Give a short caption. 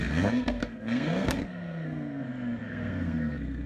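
Stage 2 tuned Audi RS3's turbocharged five-cylinder engine through a Milltek exhaust.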